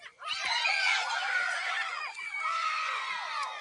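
A group of children screaming and shouting excitedly together at play, their high voices overlapping. It opens with a brief shrill note and fades toward the end.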